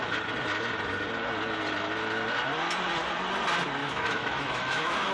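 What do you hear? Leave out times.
Toyota Corolla WRC's turbocharged four-cylinder rally engine heard from inside the cabin, revving up and dropping back again and again as the car is driven hard through the stage.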